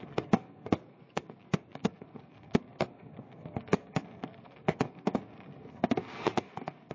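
Aerial firework shells bursting in an irregular run of sharp bangs, about three a second, over a continuous background of crackle and rumble.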